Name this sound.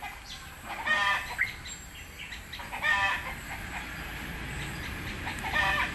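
bird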